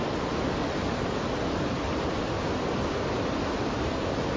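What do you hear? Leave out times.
Rushing stream water, a steady, even hiss with no breaks.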